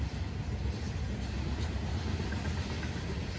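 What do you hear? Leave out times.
Freight cars of a Florida East Coast Railway train, open hoppers and covered hoppers loaded with rock and fly ash, rolling past.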